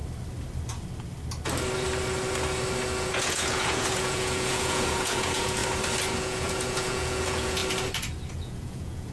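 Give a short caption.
HP printer printing a page.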